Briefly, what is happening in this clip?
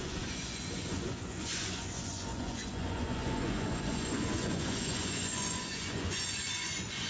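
Loaded freight train of covered grain hopper cars rolling past close by: a steady rumble of steel wheels on rail, with clacking over rail joints and high wheel squeal that comes and goes.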